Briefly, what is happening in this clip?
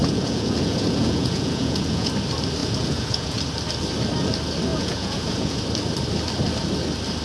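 Steady rushing noise of a motorboat under way: a low engine hum under water rushing past the hull and wind on the microphone.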